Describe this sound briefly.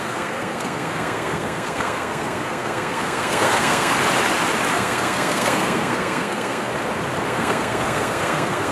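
Sea surf washing ashore.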